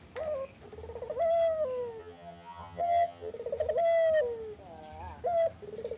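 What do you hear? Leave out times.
Puter (collared dove) cooing.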